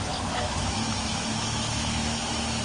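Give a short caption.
Cloth rubbing and bumping over a camera's microphone.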